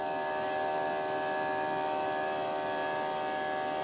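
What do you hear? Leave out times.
Jet airliner's engines heard from inside the passenger cabin: a steady hum made of many held tones over a rushing noise, unchanging in pitch.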